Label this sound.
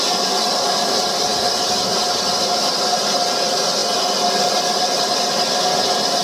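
steam locomotive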